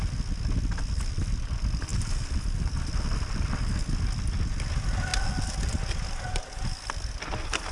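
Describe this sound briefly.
Wind rumbling on the microphone of a handlebar-mounted camera on a mountain bike descending fast on dry, rocky dirt singletrack, with the steady clatter and rattle of the bike, a Scott Spark full-suspension, over stones and ruts.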